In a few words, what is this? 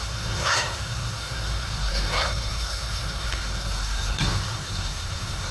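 spoon stirring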